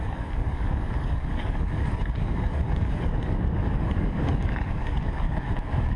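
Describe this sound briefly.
Wind buffeting the microphone of a mountain bike riding fast downhill on a paved lane, a steady low rumble, with a few small clicks and rattles from the bike.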